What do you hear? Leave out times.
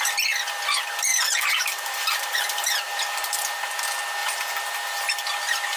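Spoons and forks clicking and scraping on plates during a meal, in many short sharp clicks and squeaks, over a faint steady tone.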